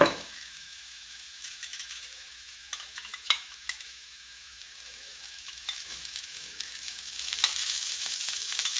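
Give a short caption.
Hibiscus-leaf dosa batter sizzling on a hot iron tawa after being spread with a ladle.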